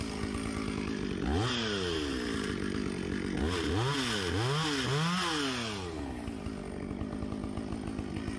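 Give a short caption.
Gasoline chainsaw running and cutting branches, revving up and down over and over with an idle between cuts.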